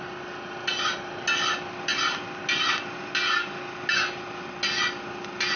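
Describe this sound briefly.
Metal spoon stirring and scraping roasting coffee beans across the steel pan of a disco.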